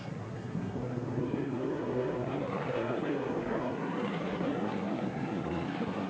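An F-15's twin jet engines running as the jet moves along the runway: a steady low rumble.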